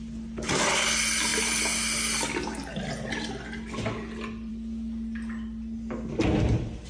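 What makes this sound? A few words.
faucet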